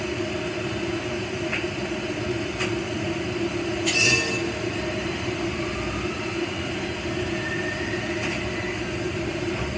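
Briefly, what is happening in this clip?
Steady running hum and rumble of a Toyama Light Rail TLR0600-series tram, heard from inside the car behind the driver's cab as it rolls slowly toward its stop.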